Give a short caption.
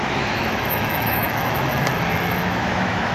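Steady wash of distant road traffic noise.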